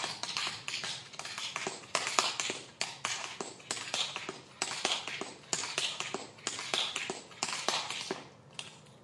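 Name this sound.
tap shoes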